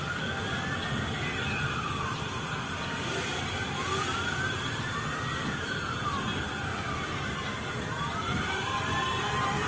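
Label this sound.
siren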